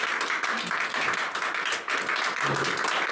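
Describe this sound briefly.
Small audience applauding.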